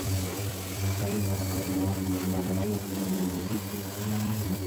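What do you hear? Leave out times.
Electric random orbital sander running steadily with a hum, scuffing the painted surface of a car door with P240 abrasive on a thick backing pad as preparation for painting.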